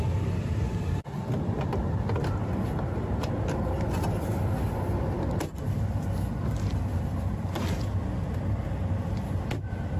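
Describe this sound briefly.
Steady low hum of an HVAC air handler's blower motor running close by, with rustling of plastic vapor barrier sheeting underfoot and a few sharp knocks and clicks.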